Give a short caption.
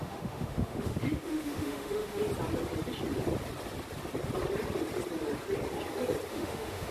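Steady wind noise and rushing water heard from the open deck of a river sightseeing boat under way, with indistinct voices in the background.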